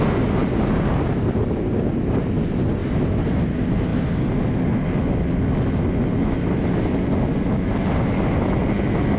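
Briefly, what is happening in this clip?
Wind buffeting the microphone of a motorcycle-mounted camera while riding at road speed, with the motorcycle's engine running steadily under the wind.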